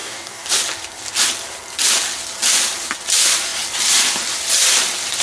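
Walking footsteps, each a short rustling swish, at a steady pace of about three steps every two seconds.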